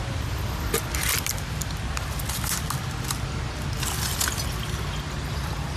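Plastic water bottle handled against an opened coconut while coconut water is poured: scattered light clicks and crinkles of the bottle, in two small clusters about a second in and about four seconds in.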